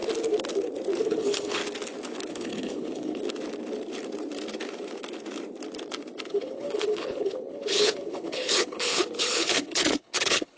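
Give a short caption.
Scraping and rubbing as a shielded rubber coupling with stainless steel clamp bands is worked by hand onto the joint between old cast iron pipe and PVC drain pipe.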